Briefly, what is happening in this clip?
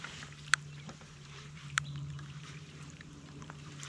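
Light rain falling on a kayak and the lake around it: scattered small drips and taps.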